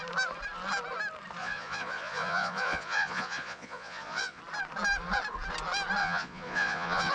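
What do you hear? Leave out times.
A flock of Canada geese honking and clucking continuously, many overlapping calls.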